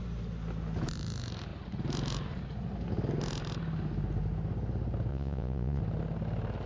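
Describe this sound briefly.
Loaded log truck's engine pulling steadily at low speed along a muddy track, its note rising and falling a little.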